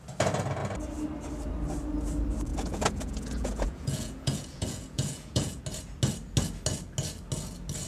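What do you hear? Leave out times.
Small metal hammer tapping on the metal parts inside a Hitachi circular saw's motor housing to drive them out.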